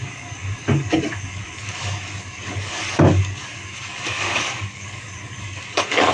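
Knocks and clatter of kitchen things being handled: two knocks about a second in, one loud sharp knock about three seconds in, and a quick run of knocks near the end. Under them is the low steady rumble of a gas burner heating an empty non-stick wok.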